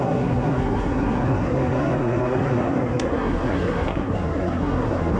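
Engine of a mud-covered off-road 4x4 running steadily at idle, with a short sharp click about two and a half seconds in.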